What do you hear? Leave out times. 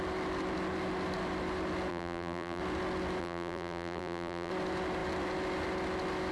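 Motorcycle engine running at steady cruising revs at motorway speed, with constant wind and road noise.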